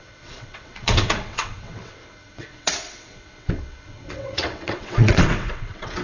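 A few faint clicks, then a series of sudden knocks and thumps from a door being opened and shut, the loudest about five seconds in.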